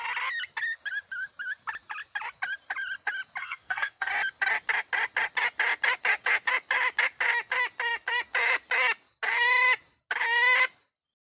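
Red junglefowl hen calling: a run of short calls, about four a second at first, coming slightly faster and louder after about four seconds. The run ends with two longer calls, each about half a second.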